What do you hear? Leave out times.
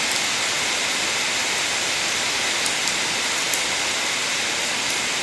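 Steady rain falling on wet paving and puddles, with scattered single drop hits standing out.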